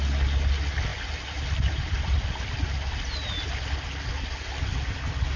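Water steadily trickling and splashing down the small rock cascade of a garden pond, over a steady low rumble.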